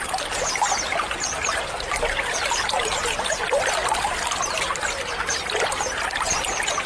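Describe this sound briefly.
A colony of white-eyes (pleci) chattering together: a dense, continuous twitter of many overlapping short chirps and harsh 'ngrik' calls from birds packed in an aviary.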